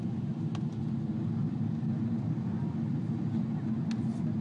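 Airliner cabin noise on descent, heard from inside the cabin: a steady low rumble of engines and airflow. Two short clicks come through, about a second in and near the end.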